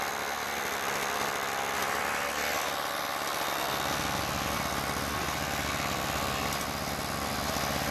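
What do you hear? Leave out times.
Uberscoot 50cc scooter engine pull-started cold with the choke on, catching at once and running on choke.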